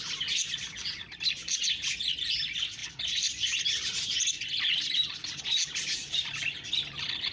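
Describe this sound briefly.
A group of budgerigars (budgies) chirping and chattering without pause, many short overlapping chirps and warbles.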